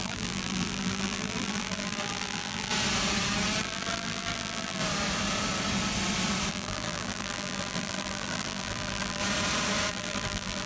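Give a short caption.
Multirotor drone's electric motors and propellers in flight: a steady buzzing hum with a whine above it whose pitch wavers up and down as the motor speeds shift.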